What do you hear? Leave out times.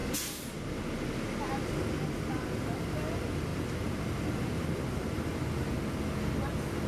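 Interior of a 2009 NABI 416.15 40-foot transit bus under way: a steady low drone of engine and drivetrain.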